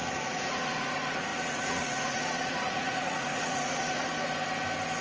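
Concrete mixer truck's diesel engine running steadily with its drum turning as it pours concrete down the chute: an even mechanical hum with a few held tones.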